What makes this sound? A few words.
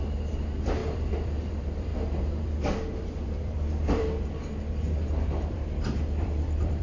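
train wheels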